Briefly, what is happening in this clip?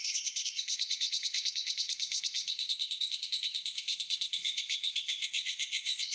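Fischer's lovebird giving its long, fast chattering trill (ngekek), a rapid run of high notes.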